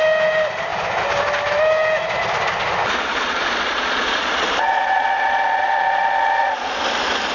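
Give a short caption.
Steam locomotive whistles sounding in turn over the rumble of moving trains.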